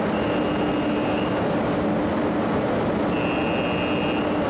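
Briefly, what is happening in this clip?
Calbrandt High Dog railcar indexer running as it pushes a hopper car along the rail: a steady mechanical drone.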